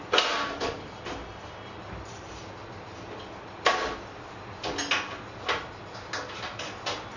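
Metal knocks and clatter of a black iron tray being fitted into an iron tattoo trolley frame: a sharp knock near the start, the loudest about four seconds in, then a run of lighter knocks.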